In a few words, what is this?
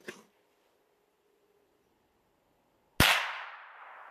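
gunshot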